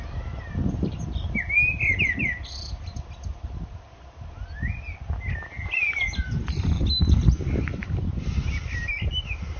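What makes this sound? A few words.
birds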